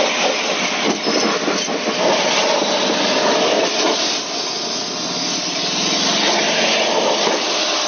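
A 190-bar electric pressure washer's jet spraying into a car's wheel arch and tyre, a steady hiss with water splashing off, blasting mud and dirt out of the wheel well.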